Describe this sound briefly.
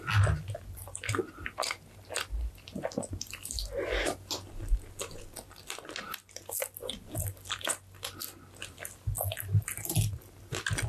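Chewing and biting of green grapes and strawberry fresh-cream cake: many short crunches and wet mouth clicks, one after another.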